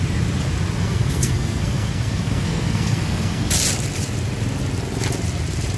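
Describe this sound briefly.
Steady low background rumble.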